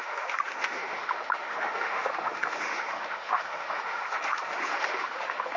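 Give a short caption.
Water splashing and gurgling around a kayak, with many small sharp splashes scattered throughout.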